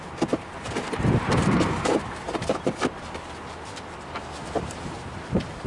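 Light clicks and knocks of hand tools and parts being handled on the front of an open engine bay, scattered irregularly, with a stretch of rustling and shuffling about one and a half seconds in.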